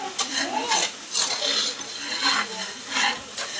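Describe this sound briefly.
A spoon stirring chopped okra and vegetables in a saucepan, scraping against the pan in repeated irregular strokes.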